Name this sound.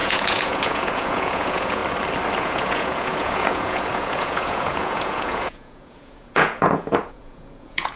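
liquid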